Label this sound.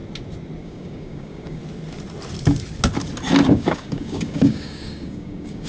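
handling noise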